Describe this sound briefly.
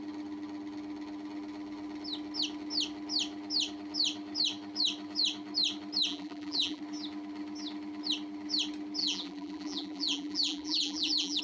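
Baby chicks peeping.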